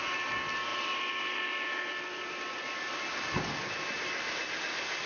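O-gauge model train running on the layout's track: a steady hiss of wheels and motor with a few steady tones over it, and a single knock about three and a half seconds in.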